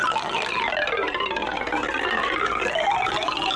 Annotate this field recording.
and a third impression of the same object, Projekt - Klangraum Our - topographic field recordings, sound art objects and social ambiences